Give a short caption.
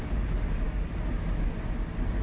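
4x4 vehicle driving along a rough dirt track: a steady low rumble of engine and tyres with a faint even hum, heard from on board.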